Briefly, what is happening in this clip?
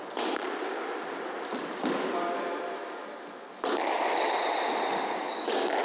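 A squash rally: the ball is struck by rackets and cracks against the walls again and again, each hit ringing round the court. Now and then sneakers squeak on the wooden floor.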